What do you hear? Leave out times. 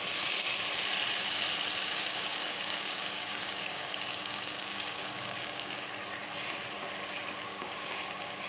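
Chopped onions and tomatoes sizzling in hot oil in a wok.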